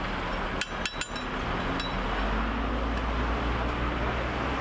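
Steady street-market background noise, with a quick cluster of sharp metallic clinks and taps about a second in and one more clink near two seconds.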